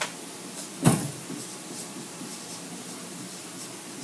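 Dry-erase marker writing on a whiteboard, faint scratching strokes, with one sharp knock about a second in.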